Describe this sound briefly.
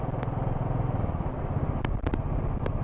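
Motorcycle engine running steadily at highway cruising speed, with wind and road noise rushing over the microphone and a few faint clicks.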